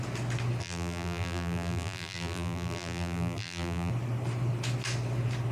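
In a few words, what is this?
puzzle cube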